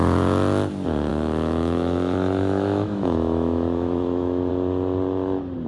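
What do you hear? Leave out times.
2014 Triumph Thruxton 900's parallel-twin engine through a British Customs aftermarket exhaust, revving hard up through the gears.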